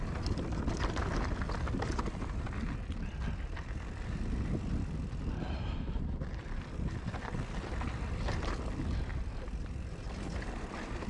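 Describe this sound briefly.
Mountain bike being ridden along a dirt forest trail: tyres rumbling over the ground, with constant rapid clicks and rattles from the chain and bike over bumps and wind buffeting the action-camera microphone.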